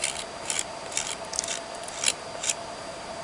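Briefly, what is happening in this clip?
Knife blade scraping resin-soaked jack pine wood into shavings.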